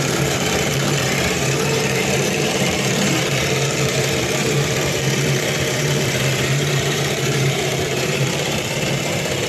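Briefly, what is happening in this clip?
A running motor's steady, unchanging low hum.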